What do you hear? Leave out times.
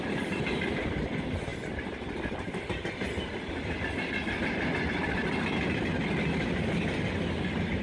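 Freight train wagons rolling past at speed: a continuous heavy rumble of steel wheels on the rails, with repeated clicks and knocks as the wheels cross rail joints.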